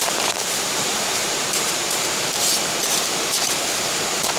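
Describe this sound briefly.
A hand digging tool striking into soil in a few sharp, scattered chops over the steady rush of a river.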